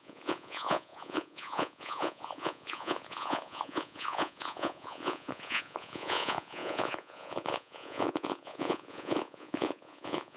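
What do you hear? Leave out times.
Close-up crunching and chewing of frozen crushed ice.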